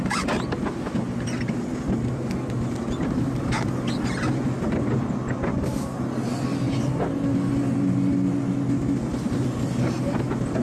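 Hydraulic excavator's diesel engine running steadily, its note rising under hydraulic load for a couple of seconds near the middle, with scattered short knocks.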